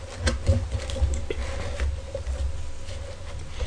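Soft rustling and a few light clicks and taps as hands separate pizza slices in a cardboard pizza box, over a faint steady hum.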